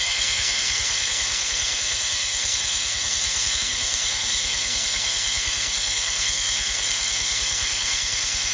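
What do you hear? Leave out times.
1500 W handheld fiber laser welder at work: a loud, steady hiss over a low hum.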